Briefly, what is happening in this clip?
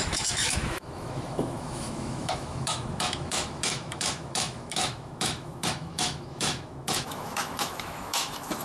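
Light hammer taps on a wooden dowel, driving metal axle caps onto the axles of a restored Tonka toy Jeepster.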